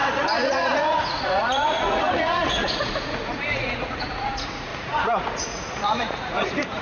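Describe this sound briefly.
Basketball bouncing repeatedly on a wooden gym floor.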